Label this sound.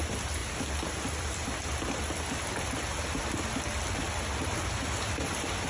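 rain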